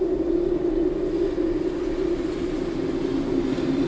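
A steady low rumble with a constant hum in it, faded in from silence: the distant background noise of a city.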